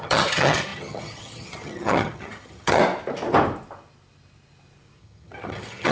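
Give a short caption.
Car hood being unlatched and raised: a string of sharp clicks and knocks from the latch and hood, a short pause.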